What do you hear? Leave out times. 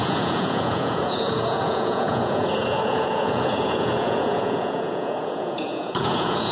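Volleyball play in an echoing indoor gym.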